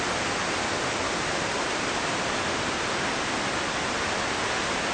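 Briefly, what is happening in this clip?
Waterfall rushing steadily: an even roar of falling water with no breaks or changes.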